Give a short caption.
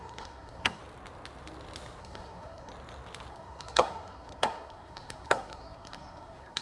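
Sharp wooden knocks at irregular intervals: a few early on.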